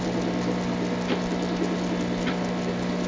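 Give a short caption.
Aquarium hang-on-back power filter humming steadily over a faint hiss of moving water.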